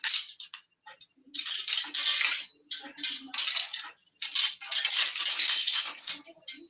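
Fishing rods and tackle being handled: irregular bursts of clattering and rustling, with short gaps between them.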